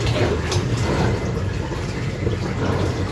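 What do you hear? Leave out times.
Steady hiss and low rumble of a gas stove burner under a cast-iron tawa while rotis cook.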